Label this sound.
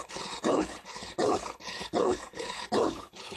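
dog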